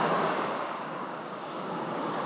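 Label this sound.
ocean waves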